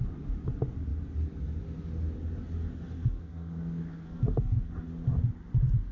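Handling noise from hands working yarn close to the microphone while tying a knot: irregular muffled low thumps and rubbing, with a few sharper clicks.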